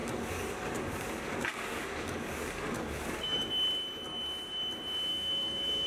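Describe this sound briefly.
Bag-making machine running at speed, its heat-sealing bars and cross-cutter working in a steady, regular mechanical clatter.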